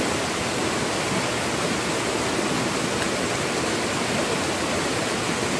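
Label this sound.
stream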